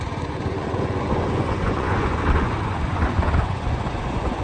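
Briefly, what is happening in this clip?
Royal Enfield Classic motorcycle's single-cylinder engine running steadily under way on the road, with wind noise on the microphone.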